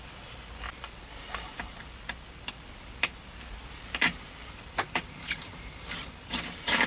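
Small screwdriver and tiny metal screws clicking and tapping against a laptop's plastic bottom case as screws are taken out: scattered light clicks, with a quick run of sharper clicks near the end.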